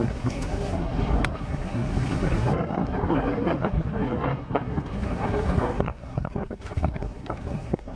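Wind rushing over an action camera's microphone as a mountain bike descends a dirt trail, with tyres rumbling over the loose ground and sharp clicks and rattles from the bike, more of them in the second half.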